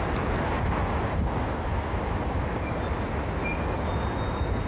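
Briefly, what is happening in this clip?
Steady road traffic from cars and buses on a wide multi-lane city street, a continuous rush of engines and tyres.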